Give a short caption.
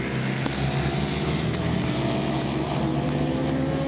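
Racing superbike engines running on track, more than one at a time.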